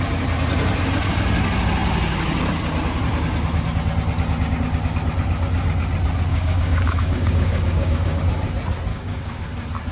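1955 Mercury M100 pickup's engine running at low speed as the truck pulls slowly into a garage, a steady low drone that drops in level near the end.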